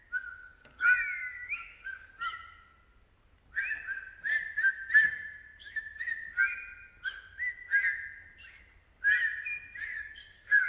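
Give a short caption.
Several performers whistling a dense stream of short, overlapping high notes that jump and slide in pitch, many starting with a sharp click.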